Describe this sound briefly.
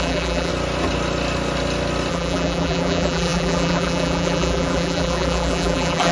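Small gas engine of a DR K28 Pro log splitter running steadily, with several sharp cracks and knocks as hardwood rounds are split.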